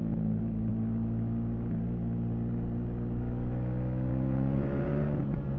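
KTM 790 Duke's parallel-twin engine pulling under acceleration, its pitch rising steadily for a few seconds, then dropping sharply with an upshift about five and a half seconds in before pulling on.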